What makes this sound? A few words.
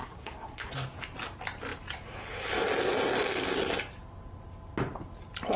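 noodle slurping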